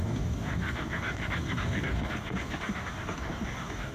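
German Shepherd dog panting, quick and even, close to the microphone.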